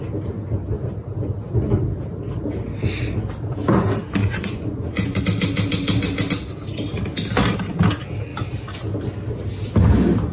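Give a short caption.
Wire skimmer scraping and rattling against the stainless steel bowl of a Monsieur Cuisine Connect food processor as cooked chicken livers are scooped out. It comes in several runs of quick, even, ratchet-like clicks.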